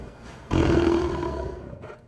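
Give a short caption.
Tiger roaring and growling.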